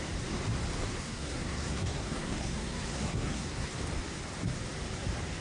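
Hurricane-force wind and heavy rain beating on a truck in a strong squall, a steady rush of noise broken by a few brief low thumps.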